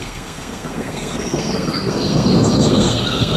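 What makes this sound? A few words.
waterfall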